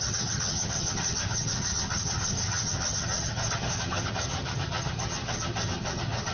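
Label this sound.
brush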